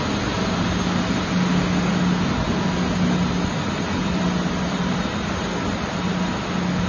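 Steady background hum of a large industrial hall: a low, constant tone over an even noise haze, typical of ventilation and running plant.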